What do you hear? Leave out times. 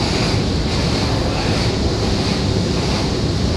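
Steady, loud rumbling noise during a ride on a long subway-station escalator, with the escalator running and air moving over the microphone.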